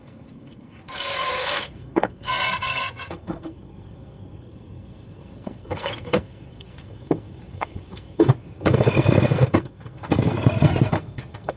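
Two loud rubbing strokes of a cloth wiping a glass-topped table, about one and two seconds in. Then kitchen sounds at a gas stove: scattered clicks and knocks, and two longer rattling bursts near the end from the popcorn pot on the burner.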